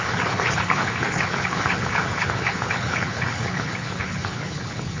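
Audience applauding, the claps thinning out and fading away.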